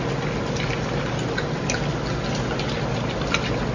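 Cavalier King Charles spaniels licking food from rubber treat cups: faint, irregular wet licking clicks over a steady low hiss.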